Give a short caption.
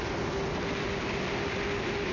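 Kawasaki Ninja ZX-10R's inline-four engine holding a steady note at highway cruising speed, under a constant rush of wind over the microphone.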